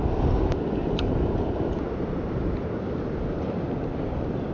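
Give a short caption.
Steady wind rumble on the microphone over ocean surf, with a few light sharp clicks as a fishing rod and reel are handled.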